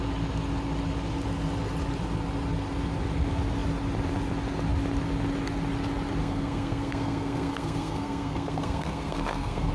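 Steady hum of a Magnorail drive's small electric motor, with one constant tone, running as it pulls a model van along the road. A few light clicks come in the last few seconds.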